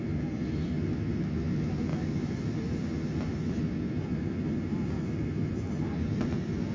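Jet airliner's turbofan engines and rolling rumble heard from inside the cabin, a steady low drone as the aircraft moves along the ground, with a few faint rattles.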